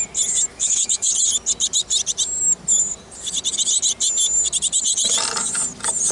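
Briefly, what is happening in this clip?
Great tit nestlings begging from inside the nest cavity: rapid high-pitched chittering in two long bouts with a brief lull between them, the calls that greet a parent arriving with food.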